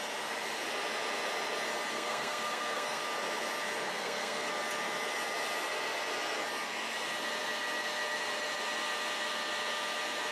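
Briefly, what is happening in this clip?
Electric heat gun blowing steadily: the rush of hot air with a steady whine from its fan motor, warming an aluminium engine crankcase for thermal expansion before a bearing is fitted.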